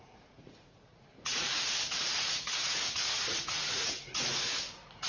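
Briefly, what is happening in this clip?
Air-fed paint spray gun with a 1.8 mm nozzle spraying acrylic black in light first-coat passes, its hiss starting and stopping with each trigger pull. There are a few short bursts.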